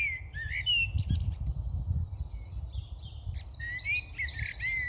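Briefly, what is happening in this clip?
House sparrows calling: chirps and rapid trilled begging calls from fledglings being fed by the adults, in clusters with short gaps.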